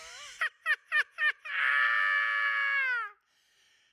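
A man's high falsetto vocal outburst with no words: four short rising yelps in quick succession, then one long held squeal that drops in pitch as it ends.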